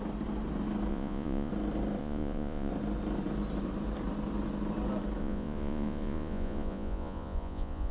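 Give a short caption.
Diesel engine of a sleeper coach idling steadily, a low rumble with a steady hum.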